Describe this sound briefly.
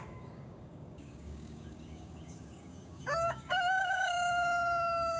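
Roosters crowing.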